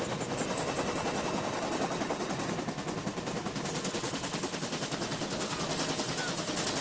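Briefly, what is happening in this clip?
Helicopter rotor and turbine engine running loud and close, a rapid steady chopping beat.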